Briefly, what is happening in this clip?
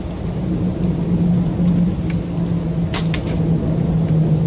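A low, steady hum that slowly falls in pitch, with a few sharp clicks and taps from handling the greenhouse roof panels.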